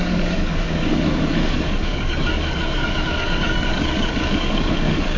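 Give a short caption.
Traxxas TRX-4 Defender RC crawler's electric motor and geared drivetrain whining, the pitch rising and falling again and again with the throttle.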